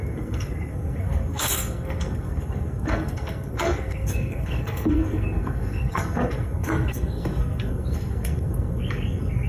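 Scattered metal clanks and knocks, the sharpest about one and a half seconds in, as an engine hoist lifts a Subaru EJ25 engine out of the engine bay on a chain, over a steady low hum.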